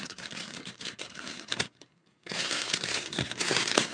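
Clear plastic wrapping being pulled and torn off a paper mailer by hand, crinkling and crackling. It breaks off briefly about halfway through, then resumes louder.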